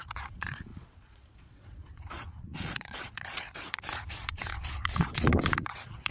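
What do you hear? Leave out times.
Aerosol can of Rust-Oleum high-heat spray paint.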